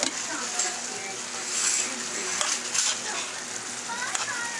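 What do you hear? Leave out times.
Thin-sliced steak and onions sizzling in a pan as they brown. A metal utensil stirs them, clicking against the pan a few times.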